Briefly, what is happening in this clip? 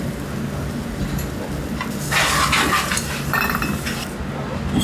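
Light clinks and clatter of dishes and utensils being handled at a kitchen counter over a steady low hum.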